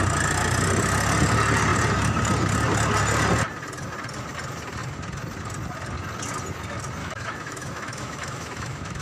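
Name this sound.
toy concrete mixer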